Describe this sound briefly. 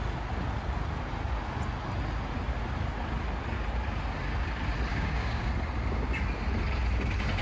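Steady street traffic noise.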